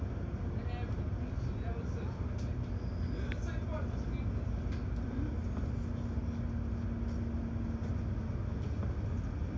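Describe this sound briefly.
Inside a VDL DB300 double-decker bus driving at speed: a steady low rumble of engine and road noise, with a faint whine that shifts pitch a few times.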